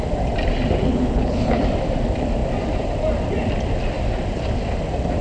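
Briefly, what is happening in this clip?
Steady wind rumble on the microphone of a camera out on an open-air ice rink, with distant voices of players and spectators and occasional faint knocks from the play far down the ice.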